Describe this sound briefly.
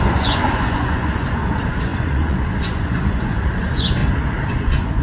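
Steady wind rumble on the microphone outdoors, with a small bird's short downward chirps a few times.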